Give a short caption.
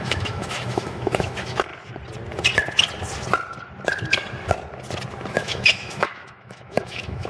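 Pickleball rally: solid paddles striking a hollow plastic ball, a quick series of sharp pops, some with a short ringing tone, spaced irregularly as the ball goes back and forth.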